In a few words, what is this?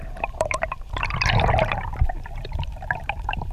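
water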